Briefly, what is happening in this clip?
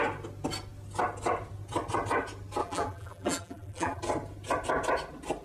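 Chef's knife chopping garlic cloves and onion on a wooden cutting board.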